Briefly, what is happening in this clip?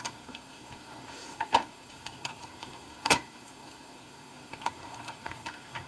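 Screws being turned out of an adding machine's circuit board and plastic case with a small hand screwdriver: scattered, irregular light clicks and ticks of the tool on the screw heads, with a few sharper clicks among them.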